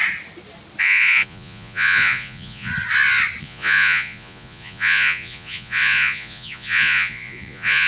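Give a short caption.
House crows cawing.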